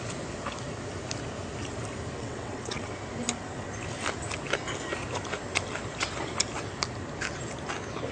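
A person eating, chewing with irregular sharp mouth clicks and smacks, a few each second, over a steady low background.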